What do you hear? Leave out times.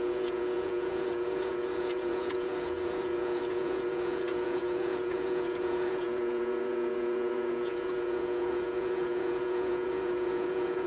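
Drill press running with a steady hum while a twist drill bores holes through two clamped metal pieces for roll pins.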